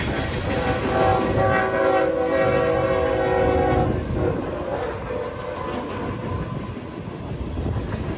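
Diesel locomotive air horn sounding one long blast of several tones at once, starting about half a second in and stopping about three and a half seconds in. Under it and after it, freight cars rumble and clack past and strong wind buffets the microphone.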